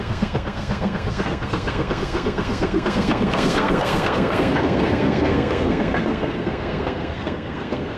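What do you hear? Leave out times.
Steam tank locomotive approaching and passing close by.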